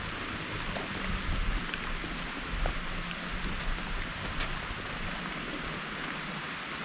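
Steady rain falling, an even hiss with scattered ticks of individual drops. Underneath runs a low rumble that swells twice.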